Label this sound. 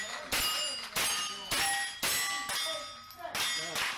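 rifle shots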